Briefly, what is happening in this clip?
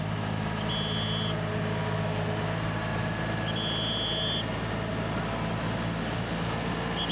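Warning beeper on a self-propelled airport passenger stair truck as it drives into position.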